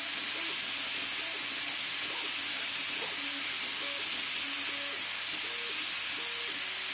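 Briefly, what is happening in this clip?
Duocube 3D printer printing at 150 mm/s: a steady hiss of cooling fans over the singing of the stepper motors.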